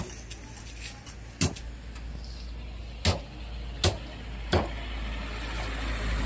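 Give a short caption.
Large machete-style knife striking a carp on a wooden chopping stump: about seven sharp knocks at irregular intervals.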